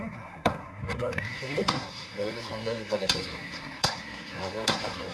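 Heavy butcher's cleaver chopping beef on a wooden stump block: about five sharp strikes, roughly one a second.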